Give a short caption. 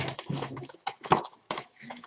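Cardboard trading-card box and its wrapping being handled and torn open: a rapid, irregular run of rustling, crinkling and scraping.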